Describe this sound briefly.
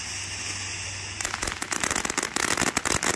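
TNT 'Bring The Bang' ground fountain firework spraying sparks with a steady hiss, broken by two long spells of dense titanium crackle.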